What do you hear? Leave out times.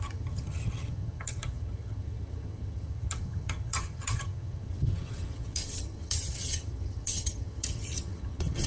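Close-miked ASMR handling sounds: irregular crisp clicks and taps from hands and a prop tool worked right at the microphone.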